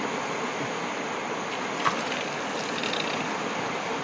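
Steady rush of river water flowing, with a single short click about two seconds in.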